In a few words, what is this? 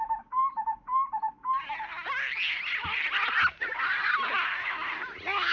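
baboon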